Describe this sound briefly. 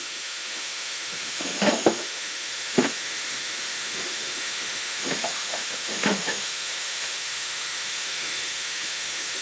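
Dishes being washed by hand at a kitchen sink: tap water running steadily.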